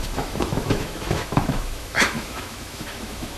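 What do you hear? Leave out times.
Baby grey squirrel scrambling and scuffling on a fabric recliner footrest around a person's patting hand.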